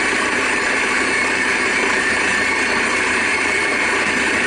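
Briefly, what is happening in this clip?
Truck-mounted borewell drilling rig running steadily while it drills, with compressed air blasting rock dust up out of the bore. The noise is loud and unchanging throughout.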